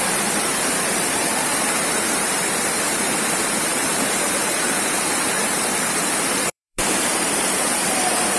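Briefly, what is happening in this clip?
Waterfall pouring down a rock face into a rocky pool.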